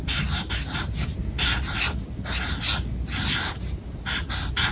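Felt-tip marker writing block capital letters on paper: a faint series of short scratchy strokes with brief pauses between them.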